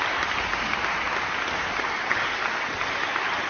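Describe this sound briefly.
Audience applauding steadily, many hands clapping at once.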